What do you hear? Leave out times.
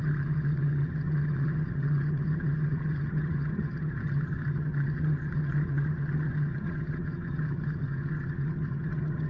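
Can-Am Maverick Trail 800 side-by-side's Rotax V-twin engine running at a steady pitch as it drives along at an even speed.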